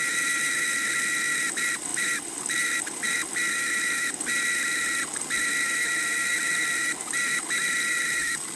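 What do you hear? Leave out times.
Small electric motor and gearing of a vintage Playart model locomotive running on its side, giving a loud, steady high-pitched whistling squeal over a lower hum.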